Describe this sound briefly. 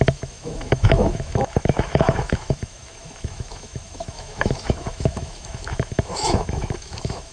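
Water slapping and sloshing against a kayak hull over a low rumble, with many irregular sharp knocks and clicks from the boat and fishing gear being handled.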